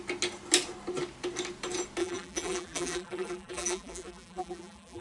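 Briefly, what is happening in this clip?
A steel nut being spun by hand onto a terminal bolt, over a flat washer, spring washer and cable lug.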